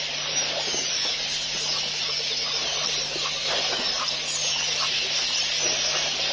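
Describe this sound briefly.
Steady high-pitched buzzing chorus of insects in dry African bush, unbroken throughout, over a low constant electrical hum, with a few faint short knocks and splashes scattered through it.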